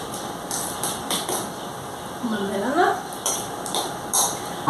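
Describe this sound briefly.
A fork mashing bananas in a stainless steel bowl.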